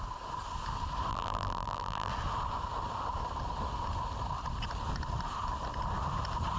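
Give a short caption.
Wind buffeting the microphone and skis scraping and sliding over packed snow during a downhill ski run, with a steady whine underneath throughout.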